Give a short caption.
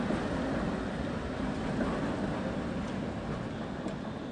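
Articulated electric trams rolling through a track junction, a steady rumble of steel wheels on rail with scattered sharp clicks and clatter over the rail joints and crossings.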